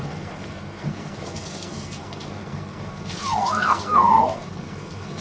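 Hill myna giving one loud call about three and a half seconds in: a short harsh rasp, then swooping whistled notes that rise and fall for about a second. A steady background hiss runs under it.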